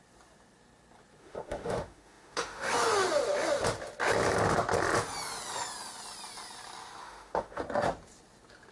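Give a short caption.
Power drill boring into plywood through a metal hub's centre.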